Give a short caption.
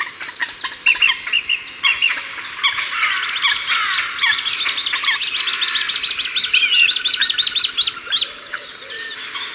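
Many songbirds chirping and trilling together, with short repeated notes and fast trills.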